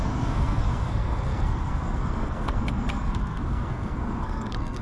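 Wind buffeting the microphone outdoors: a steady low rumble with no pitch, with a few brief faint high clicks or chirps about two seconds in and again near the end.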